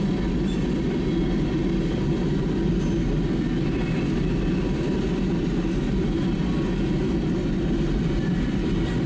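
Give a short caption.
Freight train's covered hopper cars rolling past steadily, their wheels and trucks rumbling on the rails.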